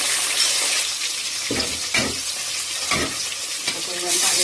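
Sliced tomatoes and fried onions sizzling in hot oil in a metal pot, stirred with a metal spatula that scrapes against the pot a few times. The sizzle gets louder near the end.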